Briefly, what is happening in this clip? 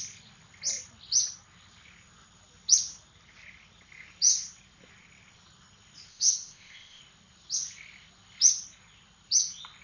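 A bird chirping over and over.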